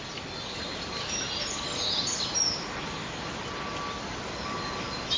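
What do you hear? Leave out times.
Small birds chirping: a few short high calls and a brief twittering run over steady outdoor background noise.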